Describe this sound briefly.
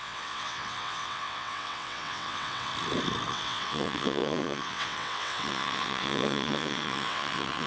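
Farm tractor's diesel engine running under load as it pushes a pile of soil with a blade, a steady engine note with uneven low surges.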